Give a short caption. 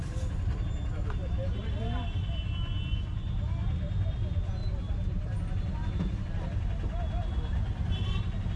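Busy street ambience.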